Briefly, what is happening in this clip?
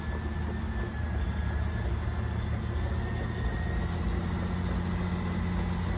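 Caterpillar D8 bulldozer's diesel engine running hard under load, heard from inside the cab, with a wavering whine above the engine note.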